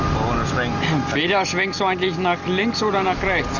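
People talking, words not made out, over a steady mechanical hum from running machinery.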